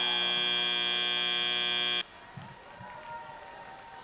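FIRST Robotics Competition end-of-match buzzer: a steady, buzzing tone that signals the match clock reaching zero. It cuts off suddenly about two seconds in, leaving only faint background noise.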